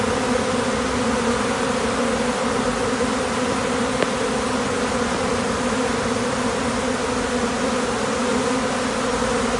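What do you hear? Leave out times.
Steady buzzing hum of a mass of Japanese honeybees flying around their wooden box hive as the colony swarms.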